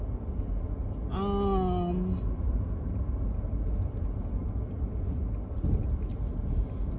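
Steady low road and engine rumble inside a moving car's cabin. About a second in, a woman makes one drawn-out vocal sound lasting about a second.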